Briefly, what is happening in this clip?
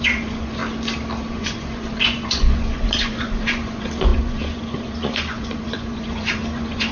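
Close-up eating sounds from a seafood boil.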